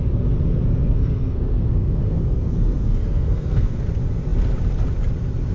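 Steady low rumble of a vehicle driving, heard from inside its cabin: engine and tyre road noise.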